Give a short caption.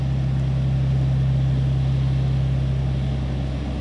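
A large engine running steadily as a low drone.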